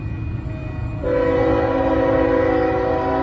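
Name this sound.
train horn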